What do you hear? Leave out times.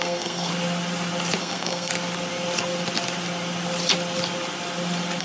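Pages of a hardcover photobook being turned by hand: paper rustles and soft ticks.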